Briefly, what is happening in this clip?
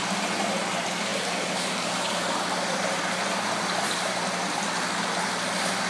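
Steady splashing rush of water from an indoor koi pond's waterfall and jet returns, with a faint steady hum beneath.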